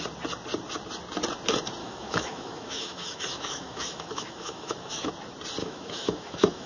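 Ink blending tool dabbed and brushed along the edges of a paper pouch to ink the seam: a faint, irregular run of soft taps and scuffs, a few each second, with the paper rustling in the hand.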